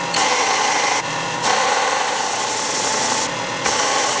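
Bench belt sander grinding down a weld bead on a welded exhaust pipe and turbo flange, a steady gritty hiss over the motor's hum that swells and eases several times as the part is pressed onto the belt and let off.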